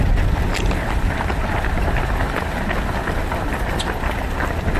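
Footsteps of a large pack of road-race runners on asphalt: many quick, overlapping footfalls, with a sharper click about a second in and another near four seconds.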